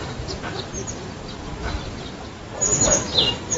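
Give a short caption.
Small birds chirping.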